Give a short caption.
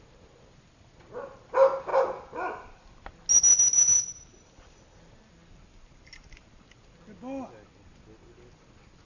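A dog barking in repeated bouts of several quick barks.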